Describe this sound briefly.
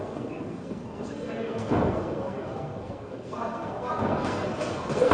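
Shouting voices echoing in a large sports hall during an amateur boxing bout, loudest in several spells, with scattered sharp thuds of gloved punches landing.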